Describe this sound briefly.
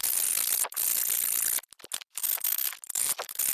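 Hand file rasping in short, irregular strokes along the edges of a freshly cut hole in a sheet-metal electrical enclosure, deburring the cut.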